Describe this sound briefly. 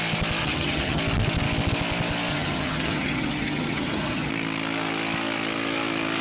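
Honda ATC three-wheeler engine running hard, ridden through mud and deep water.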